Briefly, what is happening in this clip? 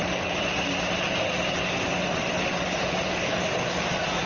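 Steady machine hum with a constant low drone, broken by a few faint clicks.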